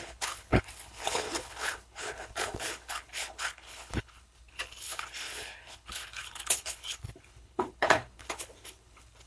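Sheets of cardstock being handled and slid over a plastic die-cutting plate: crisp rustling and rubbing strokes, a sharp click about six and a half seconds in and a few louder knocks a second later.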